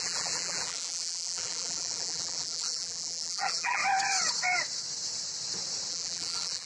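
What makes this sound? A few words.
sizzling pan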